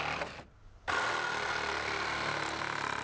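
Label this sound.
jigsaw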